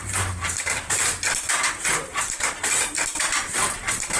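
A wooden handloom being worked: a rapid, steady run of sharp wooden clacks, about three a second, from the shuttle and beater and the foot-lifted harness levers.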